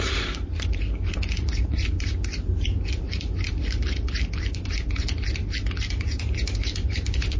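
Metal threads of a door viewer's two halves being screwed together by hand: quiet, rapid ticking and rubbing of thread on thread.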